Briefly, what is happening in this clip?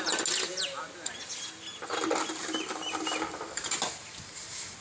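Irregular scraping and sweeping on a dusty concrete floor: a broom brushing, a hoe scraping up dirt, and dirt being scooped up with clattering strokes, loudest a few times in bursts.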